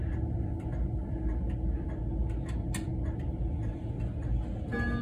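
Holland weight-driven wall clock ticking while its minute hand is turned up to the hour. Near the end the chime starts to strike, with several ringing tones.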